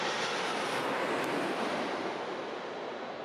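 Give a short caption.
Jet airliner on its landing approach passing low overhead.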